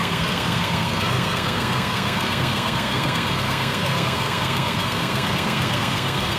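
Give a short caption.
Homemade magnet-driven crankshaft machine running steadily, its flywheel and crankshaft turned by a small 12-volt DC electric motor: a continuous, even mechanical whir.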